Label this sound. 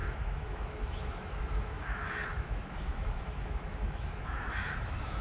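bird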